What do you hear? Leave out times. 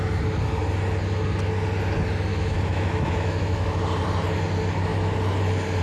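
Heavy road-construction machine's diesel engine running steadily under load, a constant low drone.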